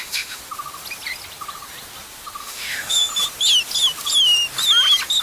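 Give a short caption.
Birds chirping in forest ambience.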